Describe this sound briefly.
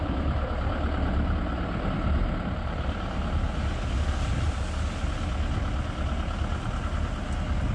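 Safari vehicle's engine running as it drives along a forest track.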